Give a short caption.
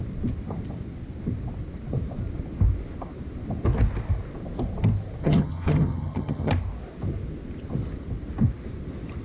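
Water lapping and sloshing against a kayak hull.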